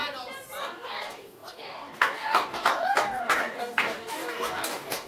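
Many students talking at once in a classroom. About halfway through comes a run of about seven sharp claps, louder than the voices.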